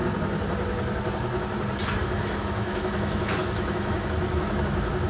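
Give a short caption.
Workshop machinery running with a steady mechanical hum.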